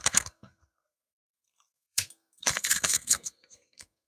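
Rapid clicking and rattling handling noises in two bursts: a short one at the start and a longer one from about two seconds in.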